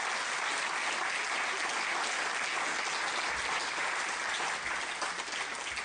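Audience applauding: many hands clapping at once, tapering off near the end.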